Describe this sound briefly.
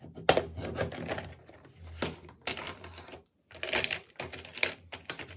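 Hard plastic toy case being handled and opened: a run of plastic clicks, clacks and rattles as the lid, latch and small plastic toys inside are moved.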